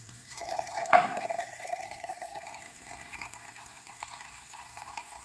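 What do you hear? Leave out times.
Water running from a sink tap into a Coca-Cola drinking glass, with a tone that rises slowly as the glass fills.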